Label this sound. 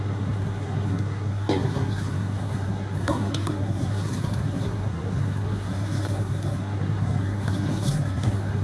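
hand mixing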